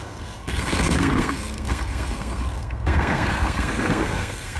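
Mountain bikes on a dirt woodland trail: tyre noise over the dirt and wind on the phone microphone, broken into short clips that change abruptly. A loud rush of noise comes about a second in.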